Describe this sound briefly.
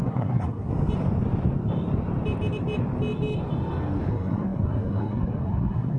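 Kymco SZ150 scooter's engine running on the move in traffic, with wind on the microphone.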